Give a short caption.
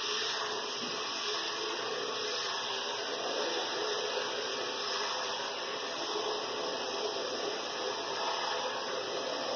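Kitchen faucet running steadily into a pot as brown rice is washed and stirred by hand.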